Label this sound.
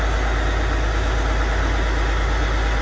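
truck engine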